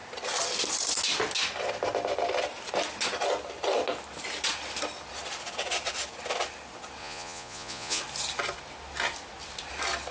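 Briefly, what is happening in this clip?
Electric motor of a shop press running with a steady whine.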